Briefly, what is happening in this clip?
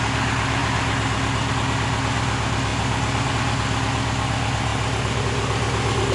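A 2011 Subaru WRX STI's turbocharged 2.5-litre boxer four idling steadily through its stock exhaust, with an even low pulse.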